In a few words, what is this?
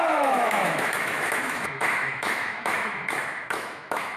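table tennis ball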